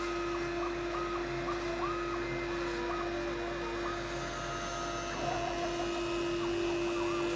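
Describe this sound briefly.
Home-built CNC router milling foam: the spindle gives a steady whine, while the Nema 23 stepper motors sing in short tones that jump and glide in pitch as the axes change direction.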